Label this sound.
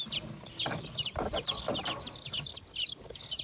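chicks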